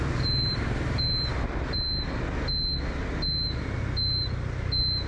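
Motor scooter's turn-indicator buzzer beeping, a short high beep about every three-quarters of a second starting about half a second in, with the indicator on for a right turn. Underneath runs the steady low noise of the scooter's engine and the road.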